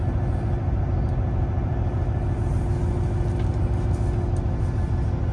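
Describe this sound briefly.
Cab interior of a 2024 Kenworth T680 semi truck on the move: a steady low engine and road rumble with a constant hum above it.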